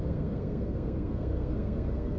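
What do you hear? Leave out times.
Steady engine and propeller noise inside an ATR 72 turboprop cockpit during the landing roll along the runway.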